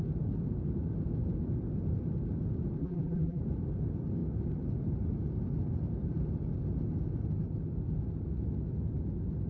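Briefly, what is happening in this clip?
Airbus A320-200 jet engines at takeoff power, heard from inside the passenger cabin as a steady, deep engine noise during liftoff and climb-out.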